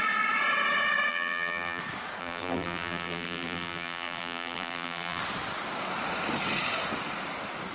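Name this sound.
siren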